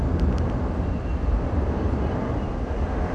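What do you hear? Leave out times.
Elevated subway train on the steel El structure, most likely the Market-Frankford Line.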